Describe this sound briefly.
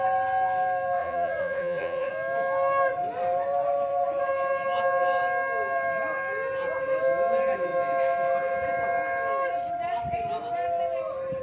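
Conch shells (shankha) blown in long held blasts for the wedding ritual: one conch sounds steadily, breaks off briefly.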